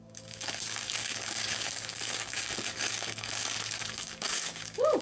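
Iridescent cellophane wrapping crinkling and crackling as it is handled and cut open with a knife, with a louder crackle about four seconds in.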